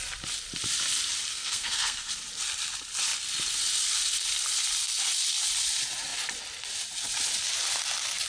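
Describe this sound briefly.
Cassava plant being pulled up by its stems from dry ground: crackling and rustling of dry leaf litter and soil breaking as the roots tear free, with many small snaps.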